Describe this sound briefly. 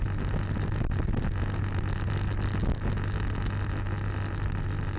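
Road vehicle engine running while driving, mixed with heavy wind rumble on the microphone.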